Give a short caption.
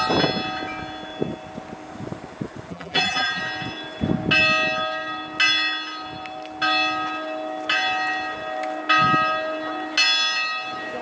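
Convent church bell tolling.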